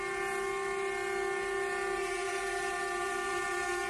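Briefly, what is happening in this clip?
Coach air horns held in long, loud blasts in protest.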